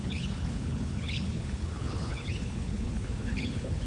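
A few short bird chirps in open bushland, spaced about a second apart, over a steady low rumble of background noise.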